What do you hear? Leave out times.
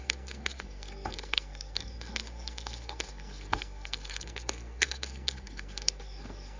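Metal stirrer working foamy glue-and-shaving-foam slime in a plastic container: irregular wet clicks and crackles as the foam is folded.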